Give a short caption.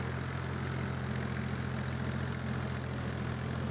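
New Holland Ghazi tractor's diesel engine running steadily at an even speed.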